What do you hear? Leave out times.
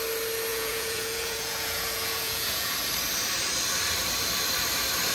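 Heavy-duty shop vac running steadily, its suction pulling a power wire through an aluminium bimini frame tube.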